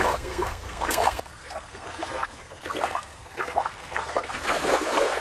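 Water and wind noise: shallow water lapping briefly, then open-sea wind and water with irregular surges.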